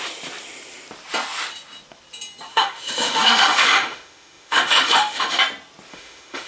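Metal parts being handled: a couple of knocks, then two longer bursts of clanking and scraping, about two and a half and four and a half seconds in.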